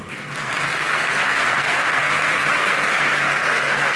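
A large seated audience applauding. The clapping builds within the first second and then holds steady.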